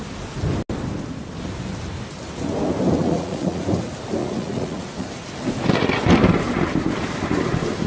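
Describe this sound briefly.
Steady rain with thunder rolling through it several times.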